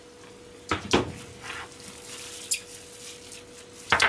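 A small rice bowl being covered in plastic cling film and handled on a stainless-steel counter: a few separate knocks and clicks of the bowl against the steel, the strongest about a second in and again near the end, with rustling of the film. A faint steady hum sits underneath.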